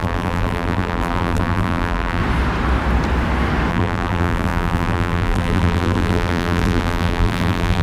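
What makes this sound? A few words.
traffic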